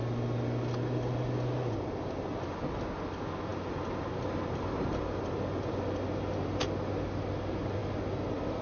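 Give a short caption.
Car engine and tyre noise heard from inside the cabin while accelerating onto an expressway.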